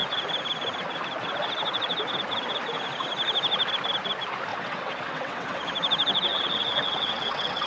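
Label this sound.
cricket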